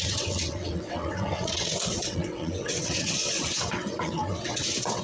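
Dry papery onion and garlic skins crackling and rustling as they are peeled by hand with a small knife, in several short bursts.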